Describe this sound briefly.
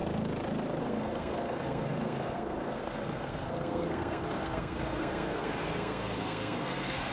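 Airbus Helicopters EC135 twin-turbine rescue helicopter climbing away overhead just after take-off: loud, steady rotor and turbine noise.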